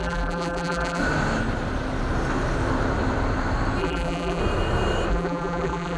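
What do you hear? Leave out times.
Steady rumble of heavy vehicle engines with traffic noise, broken by a couple of short knocks.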